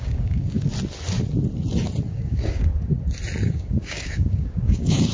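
Footsteps crunching through thin snow and dead bracken as irregular short steps, over a low wind rumble on the microphone.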